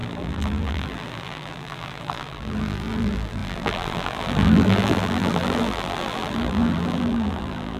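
Jeep Wranglers driving along a muddy trail, the engine revving up and easing off in several surges. The loudest surge comes around the middle, as tires splash and squelch through a mud puddle.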